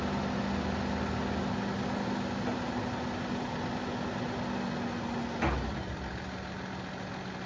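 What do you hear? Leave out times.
2009 Peterbilt 335 dump truck's diesel engine idling steadily.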